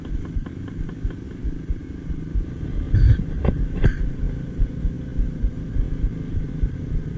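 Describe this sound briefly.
An engine running steadily with a low hum that pulses at a regular rate.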